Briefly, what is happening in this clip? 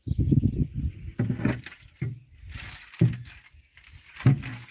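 Hands handling a homemade solar oven and its crinkled aluminium-foil lining.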